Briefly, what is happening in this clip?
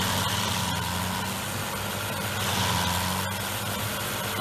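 Stump grinder's engine running with its toothed cutter wheel grinding into a fir stump and throwing wood chips.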